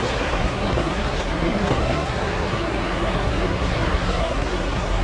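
Steady rushing of river water flowing through a stone causeway bridge: an even, unbroken noise with no pauses.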